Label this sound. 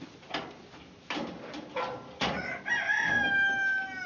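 rooster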